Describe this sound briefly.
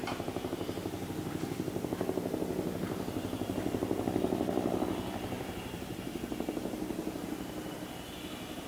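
Bell 212 helicopter flying over, its two-bladed main rotor beating in a fast, even pulse.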